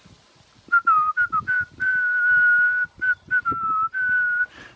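A person whistling a tune: a run of short notes with small pitch steps and one long held note about two seconds in. Soft clicks and rustles of wires being handled run underneath.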